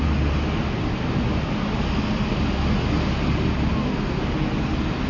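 Steady drone of a vehicle's engine and road noise, heard from on board as it drives up a steep road.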